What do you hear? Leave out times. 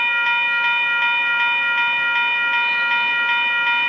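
Railway level crossing warning bells ringing in one steady, unbroken ring, signalling an approaching train.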